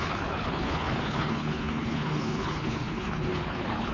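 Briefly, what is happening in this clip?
Steady highway traffic noise: a constant rumble of motor vehicles and tyres on the road.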